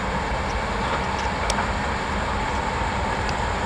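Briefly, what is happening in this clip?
Two coupled diesel locomotives running hard under load as they haul a train, their low engine rumble growing steadily louder.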